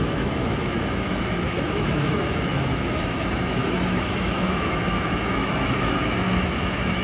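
Radio-controlled Caterpillar articulated dump truck model running slowly through loose soil: a steady, unbroken mechanical drone over the hum of a busy exhibition hall.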